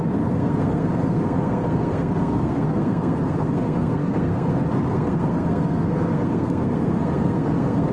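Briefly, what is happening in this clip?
Steady in-flight cabin noise of an Airbus A321-200 airliner, heard from a window seat: engine and airflow noise with a few steady hums.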